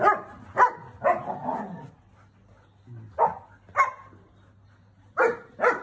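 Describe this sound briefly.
Standard poodles barking in play: short sharp barks, mostly in quick pairs or threes.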